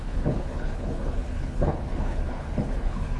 Ladlands, London, UK - Guy Fawkes Balcony
Recorded with a pair of DPA 4060s and a Maratz PMD 661